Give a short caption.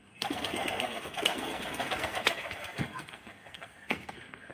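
Domestic pigeons.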